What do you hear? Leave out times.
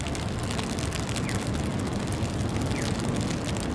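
Steady low rumble of city street ambience with passing traffic.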